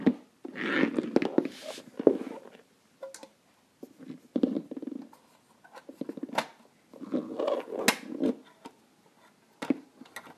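Plastic Schleich toy horse and toy horse trailer being handled: scattered clicks, knocks and rubbing of plastic parts on a wooden floor.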